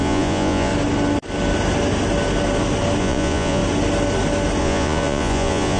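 Madrid Metro 8000-series electric train moving through an underground station: a steady rumble with several humming tones over it. The sound drops out briefly about one and a half seconds in.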